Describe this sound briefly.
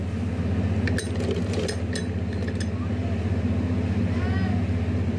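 Domestic sewing machine running steadily, the needle stitching through fabric with a fast, even mechanical hum.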